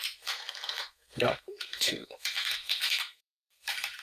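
Computer keyboard being typed on: a run of separate key clicks at an irregular pace, with the last key pressed near the end.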